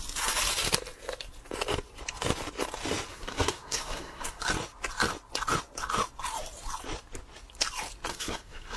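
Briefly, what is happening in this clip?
Close-miked biting and chewing of moulded frozen ice: rapid, dense crunches one after another as the ice breaks between the teeth.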